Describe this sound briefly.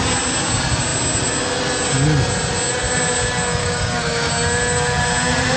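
Radio-controlled model of the Canadair CL-84 tilt-wing VTOL flying low, its motors and propellers giving a steady whine made of several held tones.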